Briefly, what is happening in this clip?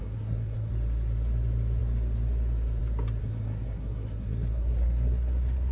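Microbus's Mitsubishi engine heard from inside the cab, a steady low drone as it drives through town.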